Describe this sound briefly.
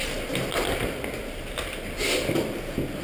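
Footsteps scuffing on gritty concrete stairs with rustling of clothing and gear, a few irregular scrapes and knocks over a steady background hiss.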